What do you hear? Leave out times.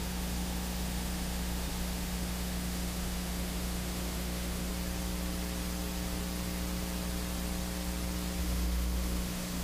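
Steady electrical mains hum with faint hiss, close to silence.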